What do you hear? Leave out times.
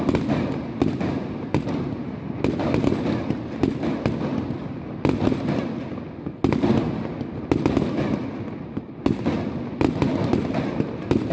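Fireworks display with aerial shells bursting and ground fountains firing in a dense, continuous barrage of bangs and crackling.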